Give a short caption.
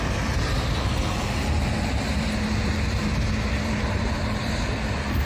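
Steady low rumble of city traffic.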